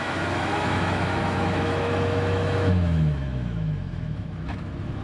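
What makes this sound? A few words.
combine harvester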